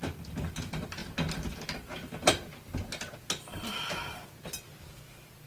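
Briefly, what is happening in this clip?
Hands working a bulb into a ceiling light fixture: faint, irregular clicks, taps and light scrapes of the bulb and fixture parts.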